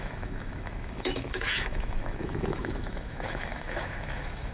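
Metal tongs tossing linguine through a frying pan of thick sauce, a soft wet stirring sound, with two sharp clicks of the tongs against the pan a little over a second in.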